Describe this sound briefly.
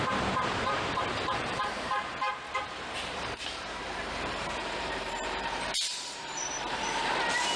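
Orion VII CNG city bus pulling away from the curb, with a whine that climbs steadily in pitch as it picks up speed, over street traffic.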